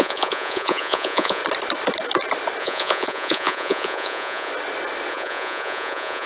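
Typing on a computer keyboard: a quick, irregular run of key clicks that stops about three and a half seconds in, as a web search for emission figures is entered.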